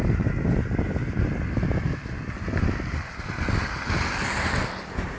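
Wind buffeting a phone's microphone outdoors: a loud, uneven low rumble in gusts, with a brief rise in hiss about four seconds in.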